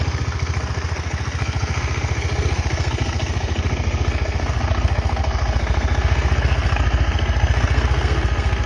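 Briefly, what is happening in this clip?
KTM 390 Adventure's single-cylinder engine idling steadily, with an even, rapid low pulse. It starts and stops abruptly.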